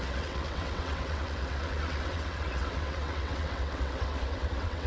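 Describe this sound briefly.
Freight train's diesel locomotives rolling across a steel girder bridge: a steady low engine drone with the wheels clacking over the rails.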